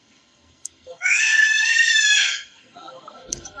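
A child's loud, shrill, high-pitched shriek, held with a slight waver for about a second and a half, starting about a second in.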